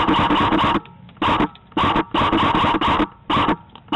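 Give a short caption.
Airsoft gun firing on full auto.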